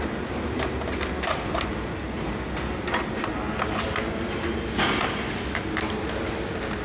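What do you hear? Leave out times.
Irregular light clicks of a thin metal tool catching on the needles of a circular knitting machine as the yarn is set on and off the needles by hand, over a steady low hum.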